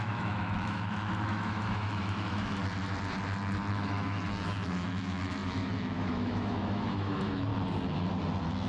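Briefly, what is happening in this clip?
Motorcycle engines running, a loud continuous drone with a steady low hum and a dense high whine above it.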